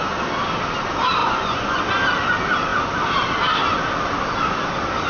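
Birds calling: many calls overlapping in a steady chorus, with a few sharper calls standing out about a second in and near the middle.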